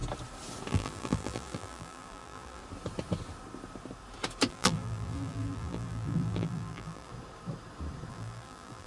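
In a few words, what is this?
car engine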